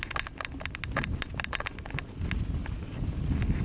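Mountain bike rattling down a rough dirt trail: a rapid run of sharp clicks and knocks from the bike and its handlebar-mounted camera as it jolts over bumps, over a steady low rumble of tyres and wind. The knocks come thickest in the first couple of seconds and thin out after.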